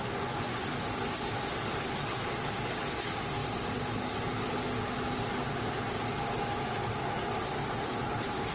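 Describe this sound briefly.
Steady machinery din of a fishing trawler's deck, a constant hum in several tones under a rattling clatter, as the catch is emptied from the net onto a steel grate.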